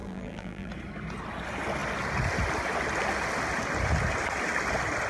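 Floodwater rushing and splashing, heard from inside a car, growing louder about two seconds in, over the car's low engine hum.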